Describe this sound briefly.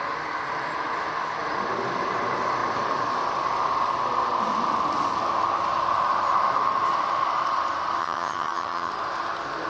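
H0 scale model trains running on a layout: the steady hum of the model locomotives' electric motors and their wheels running over the track.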